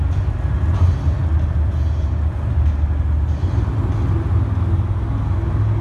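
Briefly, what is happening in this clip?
Monster truck supercharged V8 engines rumbling at idle, echoing around the arena.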